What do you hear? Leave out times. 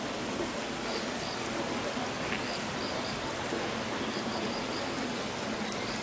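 A steady rushing noise.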